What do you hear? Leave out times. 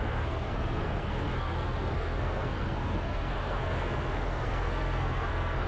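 Triumph Tiger 1200 motorcycle engine running steadily while riding through town, mixed with a steady rush of wind and road noise.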